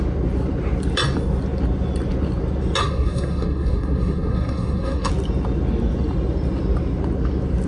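Tableware clinking during a meal: two sharp clinks about a second and three seconds in, and a fainter one later, over a steady low hum.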